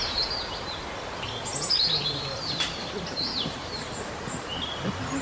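Small woodland birds calling: a scatter of short, high chirps and quick falling whistles from several birds, at irregular intervals.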